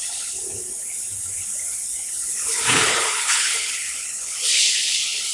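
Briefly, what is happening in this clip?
Handling noise: rustles and a few scraping bumps as gloved hands move a black power cable and its plug, over a steady high hiss.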